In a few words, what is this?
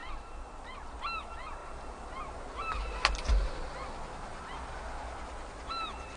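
goose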